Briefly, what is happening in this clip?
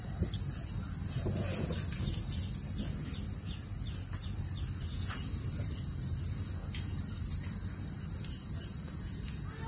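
Steady, high, pulsing insect chorus.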